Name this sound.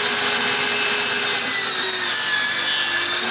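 power tool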